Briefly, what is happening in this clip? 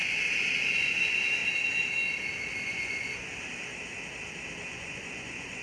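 MRC sound decoder in an N-scale GE AC4400 diesel model playing engine sound through its tiny speaker as the train comes to a stop.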